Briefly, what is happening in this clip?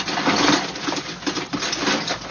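Someone rummaging through small objects in search of a marker pen: irregular rattling, rustling and light clicks.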